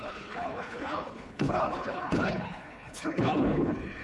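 A few dull thuds on the wrestling ring's mat as a pin is being made, with voices calling out in between.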